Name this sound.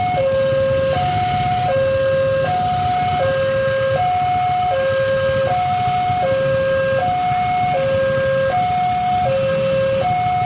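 crossing alarm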